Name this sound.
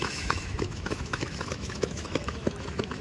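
footsteps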